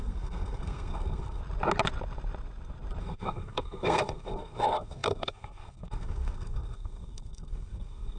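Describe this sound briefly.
Scrapes, clicks and cracks of a blue crab being broken and cut in half for bait on a pier rail, over a steady low rumble.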